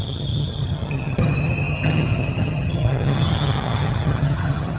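Indoor volleyball play in a large sports hall. A volleyball is struck with a sharp smack about one and a half seconds in, with a few lighter knocks after it, and sneakers squeak on the hardwood court in several long, high squeals.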